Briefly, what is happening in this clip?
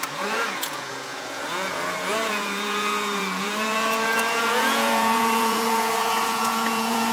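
A motor whining.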